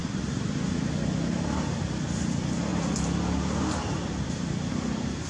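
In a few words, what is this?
vehicle engine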